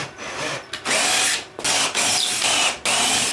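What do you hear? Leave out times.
Power drill driving screws.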